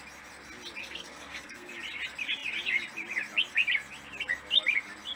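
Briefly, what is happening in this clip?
Caged red-whiskered bulbul singing: short, bright chirping phrases.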